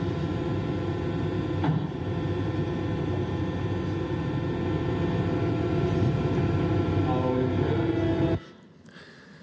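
Forklift running with a steady mechanical hum. A man's voice exclaims briefly near the end, and all the sound cuts off suddenly about eight and a half seconds in.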